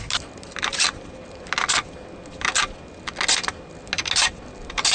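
Handling sounds from the plastic footplate cover of a Concept2 rowing machine being fitted into place: about seven short rasping scrapes, each under a second apart, with no power-tool whine.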